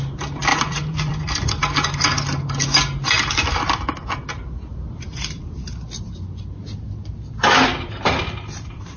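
Light metallic clicks and scrapes as a small pocket screwdriver works a snap ring out of its groove in a Chrysler A-904 automatic transmission's servo bore. Then the freed servo parts clink as they are lifted out, the louder clatters coming about seven and a half seconds in.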